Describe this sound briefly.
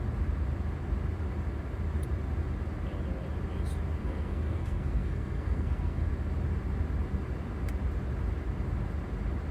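Cabin noise of an Infiniti Q50 Red Sport cruising on a snow-covered highway: a steady low drone of tyres and engine, with occasional faint ticks.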